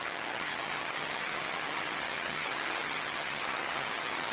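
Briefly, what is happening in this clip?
Heavy rain pouring steadily on leafy trees, a dense, even hiss without let-up.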